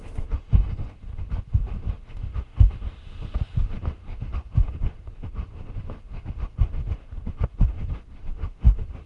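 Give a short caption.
Wind buffeting a camera microphone outdoors: a continuous low rumble broken by many irregular thumps.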